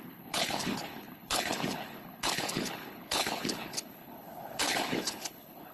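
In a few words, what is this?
shotgun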